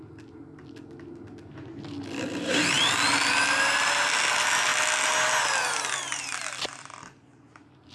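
Corded electric drill with an eighth-inch bit boring a screw hole in a plastic guitar pickguard. The motor spins up about two and a half seconds in, runs steadily for about three seconds, then winds down in falling pitch as the trigger is let go.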